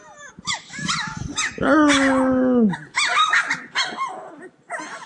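A litter of Cane Corso puppies yipping and whining over one another in many short, high cries, with one longer whine about one and a half seconds in that drops in pitch at its end.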